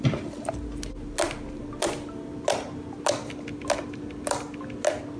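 Blue floam slime being pressed and poked by fingers, giving a run of sharp pops about every half second or so, starting about half a second in.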